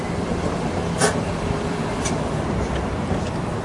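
Steady low rumble of vehicle and traffic noise with a low hum, and two brief clicks about one and two seconds in.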